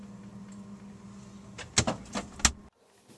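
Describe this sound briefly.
Refrigerator running with a steady low hum, heard from inside the fridge.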